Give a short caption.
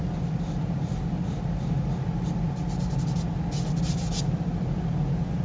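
Graphite pencil drawing on paper.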